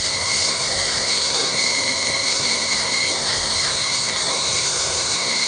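Power drill driving a 3-inch hole saw through a plastic tank wall: a steady high whine that dips slightly in pitch now and then as the saw bites.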